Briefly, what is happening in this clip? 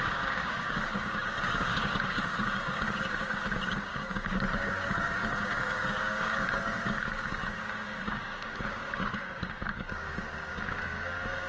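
Daytona DMAX rental go-kart engine heard onboard during a lap.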